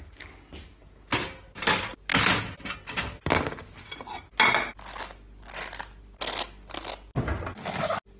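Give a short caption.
Dishes and cutlery clattering: a string of sharp knocks and clinks as bagels are handled on a plate and a knife works on them.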